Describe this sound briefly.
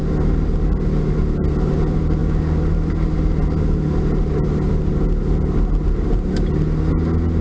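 Toyota Tacoma pickup's engine running steadily under way, heard from inside the cab.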